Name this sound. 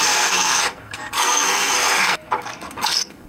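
cordless drill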